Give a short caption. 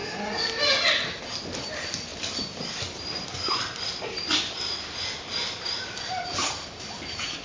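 Young puppies whimpering and yipping in short, scattered high cries, some rising or falling in pitch, with a few sharp clicks in between.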